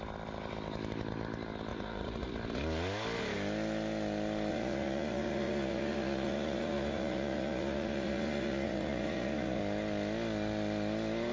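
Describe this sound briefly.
Gasoline chainsaw cutting through dry ponderosa pine logs at full throttle, its pitch wavering as the chain bites.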